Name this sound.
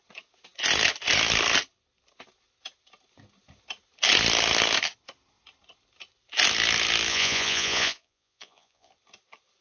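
impact driver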